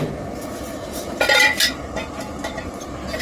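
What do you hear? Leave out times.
Small metal camping cook pots and a gas canister being handled and set down on a workbench.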